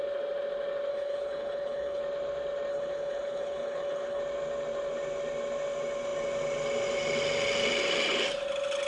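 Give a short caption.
1970s bench drill press running with a steady motor hum while its twist drill cuts two holes in a metal plate held in a vise.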